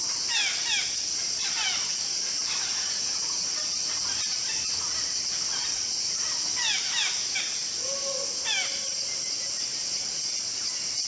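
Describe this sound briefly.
A steady, high-pitched insect drone runs throughout.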